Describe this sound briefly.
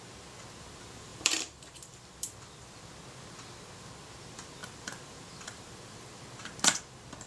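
Small metal tools clicking against the metal parts of a Kodak Retina IIIc camera while tiny screws are being fitted.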